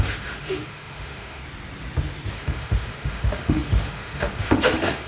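Kitchen knife cutting pork spare ribs on a round wooden chopping block: the blade rasps through the meat and knocks dully on the wood in a run of short strokes.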